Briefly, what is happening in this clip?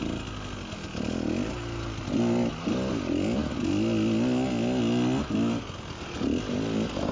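2018 KTM 150 XC-W's two-stroke single-cylinder engine revving up and down in short throttle bursts under load.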